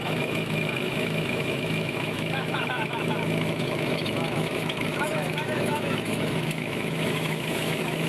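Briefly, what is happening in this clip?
Portable fire pump engine running at a steady idle.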